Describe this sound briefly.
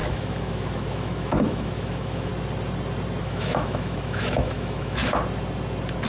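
A kitchen knife cutting a head of red cabbage on a wooden cutting board.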